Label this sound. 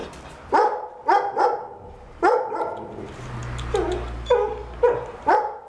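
dog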